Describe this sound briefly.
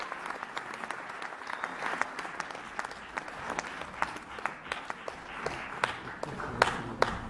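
Theatre audience applauding.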